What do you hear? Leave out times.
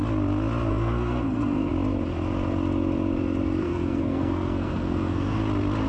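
The 2006 Honda CRF450X's four-stroke engine running under load as the dirt bike is ridden hard, its note rising and falling with the throttle.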